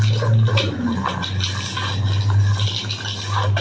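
Tarot cards being handled and drawn from a small deck box: soft scattered rustles and light clicks over a steady low hum.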